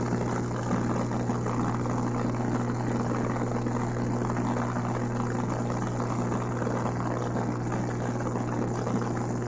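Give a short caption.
Cessna 182 single piston engine and propeller droning steadily in cruise flight, heard from inside the cabin: a constant low hum over a wide rushing hiss.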